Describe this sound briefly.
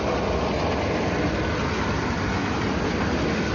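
John Deere 435 round baler running empty off the tractor's PTO, its belts and chain drives turning, on a test run after a new bearing was fitted to the front stagger roller.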